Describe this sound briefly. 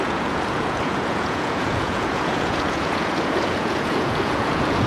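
Floodwater running steadily, an even wash of water noise.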